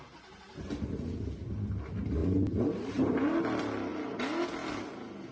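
Ford Mustang GT's 5.0-litre V8 exhaust, loud, revved in several quick blips that rise and fall in pitch.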